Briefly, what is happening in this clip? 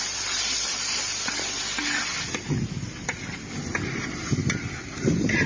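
Hot oil sizzling steadily in a large wok as the aromatics are fried.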